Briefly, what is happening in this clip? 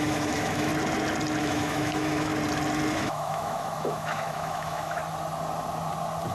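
Boat engine running at low idle with a steady low hum over water and wind noise.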